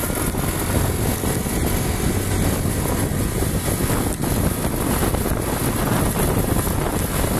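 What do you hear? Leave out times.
Motor scooter riding through city traffic: steady engine, road and rushing-air noise.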